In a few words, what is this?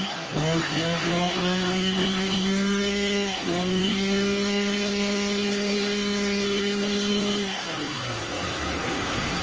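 brush cutter engine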